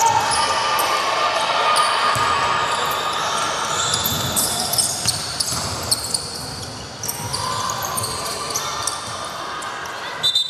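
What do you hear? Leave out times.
A basketball bouncing on the court during play.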